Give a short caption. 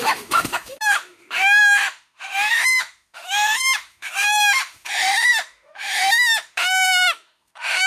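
Rooster squawking in alarm as it is caught and held: short rapid clucks.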